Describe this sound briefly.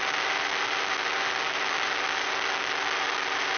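Electric motor and propeller of an FPV model plane running at a steady cruise speed, heard from on board as a constant drone under a steady hiss.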